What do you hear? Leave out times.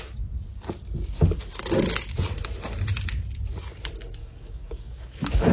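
Dry, crumbly bath bomb mixture being scooped and packed into a metal mold by gloved hands.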